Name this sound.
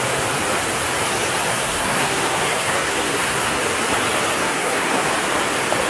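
flowing water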